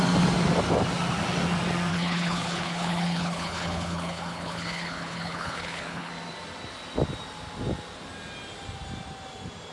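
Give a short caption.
Dash 8-300 turboprop's engines spooling down at shutdown: a loud roar with a turbine whine that falls steadily in pitch and fades.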